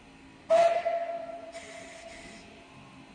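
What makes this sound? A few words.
steam whistle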